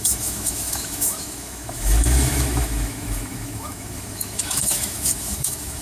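Car engine and road noise heard from inside the cabin of a moving car. The engine swells into a deeper, louder rumble for about a second near the middle as the learner driver gives it a little gas. A couple of sharp clicks come later.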